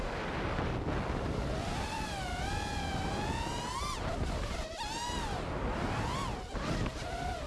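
FPV racing quadcopter's brushless motors whining, the pitch sliding up and down with the throttle, over heavy wind rush on the onboard camera's microphone. The whine breaks off briefly about five seconds in and dips again near seven seconds.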